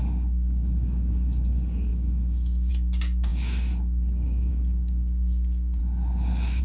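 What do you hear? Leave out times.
Oracle cards being shuffled by hand and a card slid out onto a table. The soft papery swishes come and go several times.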